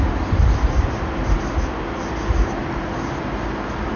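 Marker pen writing on a whiteboard: a few short spells of light scratchy strokes as figures and letters are written.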